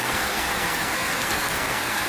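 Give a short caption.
Steady rain falling on forest vegetation, an even hiss of many drops.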